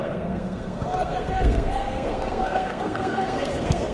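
Indistinct voices in a large, mostly empty sports arena, with no clear words, and a low thump a little before the middle.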